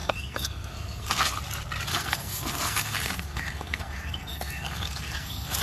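A bird's short high chirps, a few just after the start and a run of them near the end, over a steady low rumble of wind on the microphone and light rustling of squash leaves.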